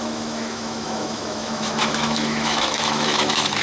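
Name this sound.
footsteps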